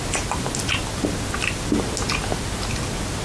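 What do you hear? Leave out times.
Close-miked wet mouth sounds.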